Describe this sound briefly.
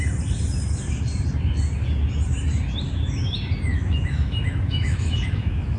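Outdoor ambience of small songbirds chirping and singing throughout, some phrases made of quickly repeated notes, over a steady low background rumble.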